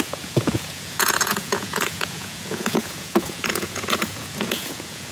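Hard-shell aluminium-framed carry case being shut: a short rustle as the lid comes down, then a series of sharp metallic clicks and knocks as the toggle latches on the front are snapped closed.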